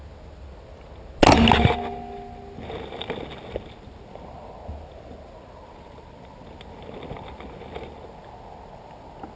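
A single suppressed rifle shot from a Mk12 Mod1 (5.56 mm) about a second in: one sharp crack that dies away within about a second, with a short ringing tone after it. Fainter knocks and rustles follow.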